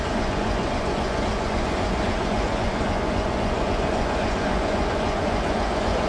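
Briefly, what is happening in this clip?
Diesel locomotive engine running steadily as a propelled passenger train rolls slowly toward the listener, growing slightly louder.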